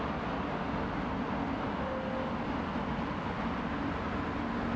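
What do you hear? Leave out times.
Steady, unbroken background noise of vehicle traffic, even in level throughout.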